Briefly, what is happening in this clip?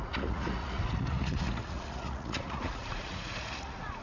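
Wind buffeting the microphone over water sloshing against a kayak, with a few sharp knocks against the hull.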